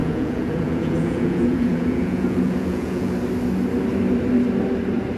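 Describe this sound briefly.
PKP class EN71 electric multiple unit pulling away from the platform, its traction motors humming and slowly rising in pitch as it gathers speed past the listener.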